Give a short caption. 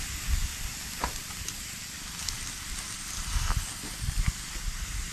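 Fish grilling over charcoal embers, sizzling steadily, with a few sharp crackles and pops from the fire.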